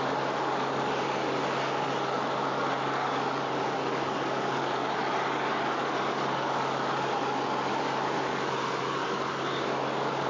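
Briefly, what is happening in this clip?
Helicopter in flight heard from inside the cabin: steady engine and rotor noise, a constant low hum under an even hiss.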